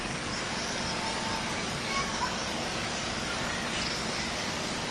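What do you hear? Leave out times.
Steady hiss of the open-air mosque ambience while the congregation prays in silence.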